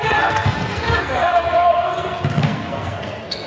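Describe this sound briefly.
Voices shouting and calling out, some calls drawn out, echoing in a large sports hall. Beneath them come the short thuds of a futsal ball being kicked and bouncing on the hard court floor.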